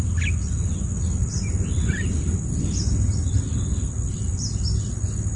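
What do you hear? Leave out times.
Scattered short, sharp bird chirps, over a steady high-pitched insect drone and a constant low rumble that is the loudest part.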